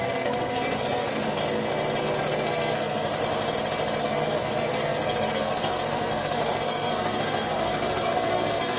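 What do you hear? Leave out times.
Yamaha TZM 150's two-stroke single-cylinder engine running steadily, held at an even speed with no change in pitch. It is being kept running to warm up after its first start in ten years.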